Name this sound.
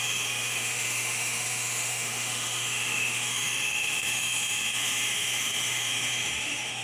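lathe motor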